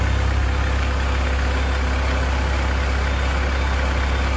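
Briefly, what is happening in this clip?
Engine of a truck-mounted aerial lift (bucket truck) idling steadily, a loud, even low drone.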